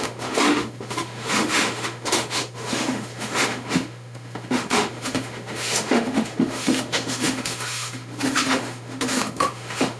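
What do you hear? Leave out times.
Cardboard box being handled and folded shut: irregular knocks, scrapes and rustles of the flaps and lid.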